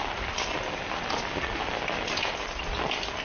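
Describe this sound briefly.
Steady rain falling on wet pavement and surrounding surfaces, with many distinct drop hits ticking through the hiss.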